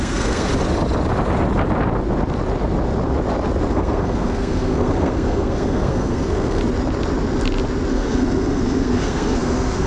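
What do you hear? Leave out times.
Bicycle riding noise: wind on the microphone and steady tyre and road rumble.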